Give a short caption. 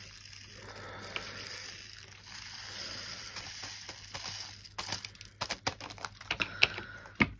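Small plastic bags of craft colours being handled, crinkling, with scattered light clicks and rattles as the colours are put away into pots.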